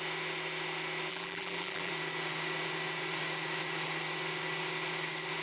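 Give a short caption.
Model helicopter built into an AH-1S Cobra scale fuselage, spooling up and running on the ground.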